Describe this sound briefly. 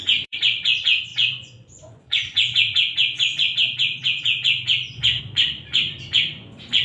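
Cucak jenggot (grey-cheeked bulbul) singing.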